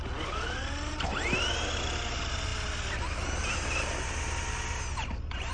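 Electric motor of a Redcat Volcano RC monster truck whining as it is throttled up and down while driving over snow, rising in pitch several times and dropping sharply near the end.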